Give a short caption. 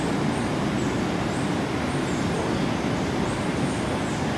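Jungle ambience: a steady low rush.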